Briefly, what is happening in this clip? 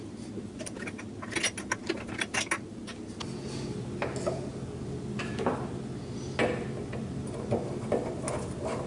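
Irregular light metallic clicks and clinks as a mini lathe's chuck and fittings are handled and adjusted by hand, busiest through the first two-thirds.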